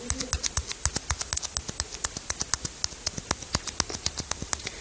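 A rapid run of faint, sharp clicks, about six or seven a second, slowly fading and stopping shortly before the end.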